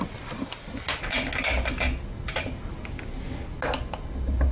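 A scatter of sharp metallic clinks and knocks, most of them bunched around the middle with a brief ring and one more near the end: the Subaru crank pulley (harmonic balancer) and its bolt being taken off the engine by hand.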